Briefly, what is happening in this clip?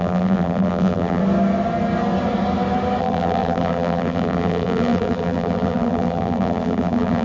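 A pack of Pure Pony class dirt-track stock cars racing around the oval, several engines running together, their pitches rising and falling through the laps.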